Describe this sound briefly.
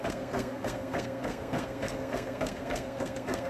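A steady machine hum with a fast, even ticking rhythm running through it.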